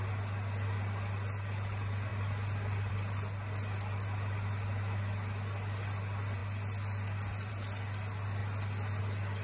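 Metal lathe taking a deep turning cut, about 5 mm per side, with a hand-reground carbide insert. A steady motor hum runs under a continuous rushing noise from the cut.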